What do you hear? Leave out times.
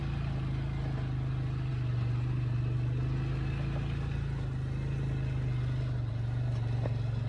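Engine of a small motor-ride vehicle running steadily under its riders.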